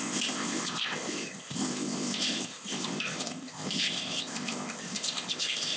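A metal ladle scooping and scraping green mussels in Padang sauce around an aluminium wok, with a few short clinks, over a steady low rumble.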